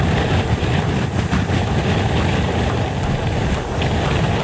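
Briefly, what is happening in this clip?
Hurricane eyewall wind, over 80 mph, howling and buffeting the microphone in a steady low rumble of gusts.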